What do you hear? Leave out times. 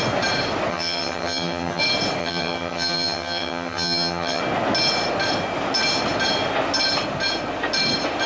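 Freight train of mixed wagons rolling past on a curve.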